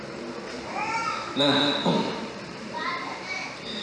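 Children's voices in the hall, with high-pitched calls about a second in and again near three seconds, during a pause in a man's talk; he says a single short word midway.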